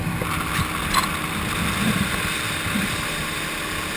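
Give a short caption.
Paratrike's engine and pusher propeller running steadily at cruise power in flight, with wind rushing over the microphone.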